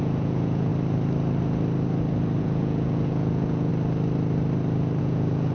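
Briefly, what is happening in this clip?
Harley-Davidson Sportster Seventy-Two's 1200 cc air-cooled V-twin accelerating hard.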